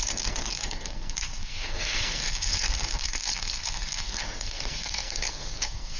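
Bristles of a round hairbrush scratched and brushed close against the microphone, a dense crackle of fast, fine scratchy clicks that is brightest about halfway through.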